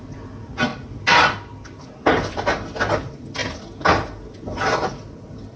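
A spoon knocking and scraping against a heavy-bottomed kadai as thick rice-flour batter is stirred, in irregular strokes every half second to a second.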